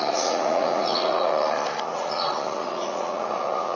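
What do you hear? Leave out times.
Robin DR400/180R's four-cylinder piston engine droning steadily as it tows a banner overhead. Birds chirp in short calls several times over it.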